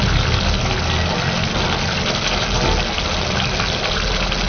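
Thick pepper-tamarind kuzhambu bubbling and sizzling in a kadai as a wooden spatula stirs through it. The oil has begun to separate at the surface, the sign that the gravy is nearly done.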